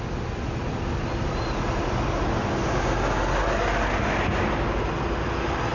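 A car driving past on the street, its tyre and road noise swelling to a peak about four seconds in and then fading away. Two short knocks sound at the peak.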